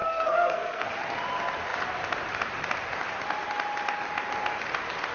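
A large concert audience applauding, with dense, steady clapping. Over it, a held cheering call rises out of the crowd at the start, and another comes about halfway through.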